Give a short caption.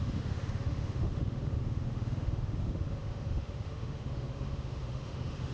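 Motorcycle engine running steadily while riding, heard from the bike itself, mixed with wind rushing over the camera microphone as a steady low rumble.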